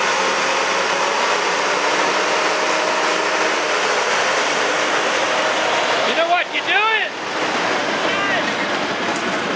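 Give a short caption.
Brandt road-rail truck's diesel engine working as it moves a cut of gondola cars along the track, their steel wheels rolling on the rails.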